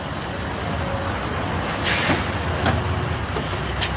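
Door of a Ford police SUV unlatched and swung open, a sharp click just before three seconds in, over a steady low vehicle rumble.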